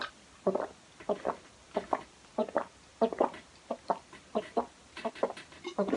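A person gulping down a glass of drink in steady swallows, about three a second, without a pause.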